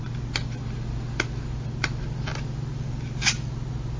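Fingernails picking and scraping at the strong adhesive seal strip on a plastic CD case: scattered small clicks and scratches, with a sharper click near the end, over a low steady hum.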